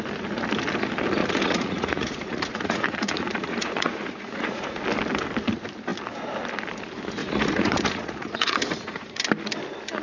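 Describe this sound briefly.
Mountain bike ridden fast down a dirt singletrack, heard from a camera mounted on the bike: a steady rush of tyres on dirt with frequent sharp clatters and knocks from the bike's chain and parts as it runs over stones and roots.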